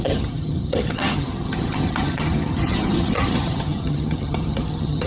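Dry baker's yeast being sprinkled by hand from sachets into a food processor bowl: faint scattered ticks and light rustling over a low steady hum.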